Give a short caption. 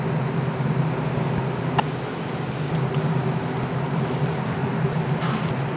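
Kitchen work sounds over a steady low rumble: scattered clinks and knocks of metal utensils, bowls and trays.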